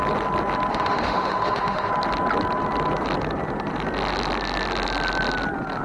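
Electric mobility scooter on the move: a steady thin motor whine over rough tyre and ground noise, with a higher whine sliding down in pitch near the end.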